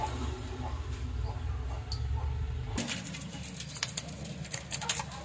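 Water sloshing as a hand stirs live fish in a plastic tub, over a low steady rumble. After a cut about three seconds in, a live fish flops on wet concrete, making irregular small wet slaps and clicks.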